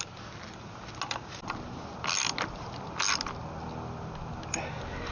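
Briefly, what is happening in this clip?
Socket ratchet clicking in short bursts as the new bolts of an outboard's water pump housing are run in gently by hand.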